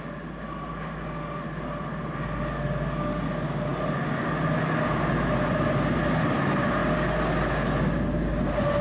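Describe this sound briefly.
A diesel locomotive running on its own passes by. Its engine hum.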